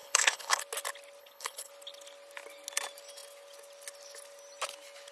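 LEGO plastic pieces clicking and clattering as they are picked from the pile and pressed together by hand: a quick flurry of clicks in the first second or so, then scattered ones, over a steady faint hum.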